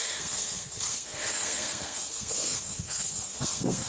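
A horse walking along a trail strewn with dry fallen leaves: irregular hoof steps crunching and rustling through the leaves, a few steps standing out.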